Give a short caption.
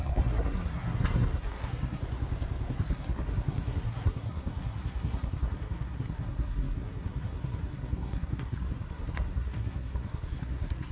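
Wind buffeting the microphone outdoors: a steady low rumble, with a few faint clicks over it.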